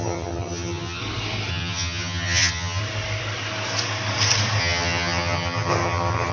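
Dodge Charger R/T's 5.7-litre Hemi V8 idling steadily with a low, pulsing hum; it breathes through long-tube headers, no catalytic converters and Flowmaster Super 10 mufflers. A few light clicks come in the middle, as the hood is unlatched and raised.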